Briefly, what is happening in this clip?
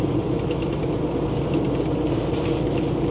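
Steady drone of a semi truck's diesel engine and road noise heard from inside the cab while driving, with a few faint ticks over it.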